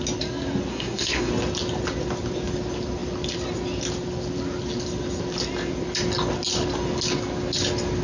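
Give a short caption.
Close-up eating sounds: wet chewing and lip smacks, as chicken and rice are eaten by hand, with scattered clicks over a faint steady hum.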